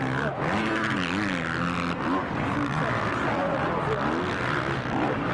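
Supercross dirt bike engines revving hard, their pitch swinging up and down as the riders throttle on and off over the jumps.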